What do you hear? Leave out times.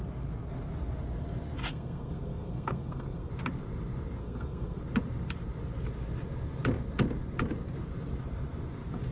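LG window air conditioner running with a steady low hum from its compressor and fan motor, on a test run after repair. A few sharp clicks stand out over the hum.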